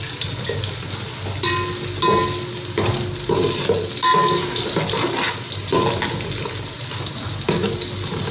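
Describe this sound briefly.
Sliced onions sizzling in hot oil in an aluminium pot, with a metal spoon repeatedly scraping and clinking against the pot, each knock setting the pot ringing briefly.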